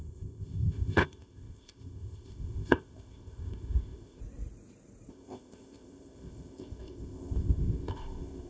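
Kitchen knife slicing a raw potato on a wooden cutting board: a few sharp knocks as the blade hits the board, the loudest two about a second and a half apart, then softer cuts.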